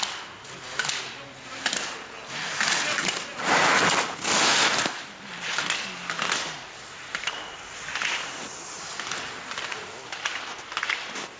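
Slalom skis carving turns on hard, icy snow: rhythmic scraping hisses about once a second, one with each turn through the gates, with a longer, louder rush of snow about four seconds in.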